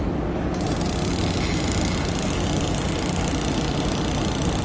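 Large container ship passing close by, its engine and machinery giving a steady low hum under a broad rushing noise. A higher hiss joins about a second in.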